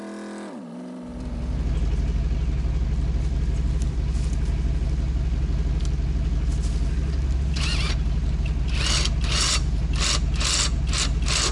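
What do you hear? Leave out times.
Pickup truck engine running at shifting revs while towing a camper trailer.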